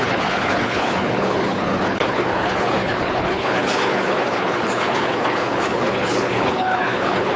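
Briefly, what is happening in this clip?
Wildfire roller coaster train pulling out of the station and climbing the chain lift hill: a loud, steady mechanical rumble and rattle of the lift chain and the train's wheels on the track.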